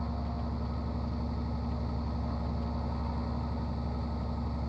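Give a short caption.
Propeller plane's piston engine running steadily, heard from inside the closed cockpit.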